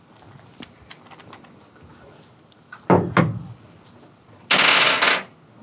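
Small clicks and clinks of metal engine parts and tools being handled, with two louder knocks about three seconds in and a short, loud noisy burst about four and a half seconds in.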